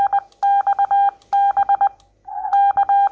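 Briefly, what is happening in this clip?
Xiegu X6100 transceiver's CW sidetone: a steady tone of about 800 Hz keyed rapidly on and off in Morse code dits and dahs, in groups with short gaps between them. It is the radio sending a stored CQ call with the operator's call sign on air.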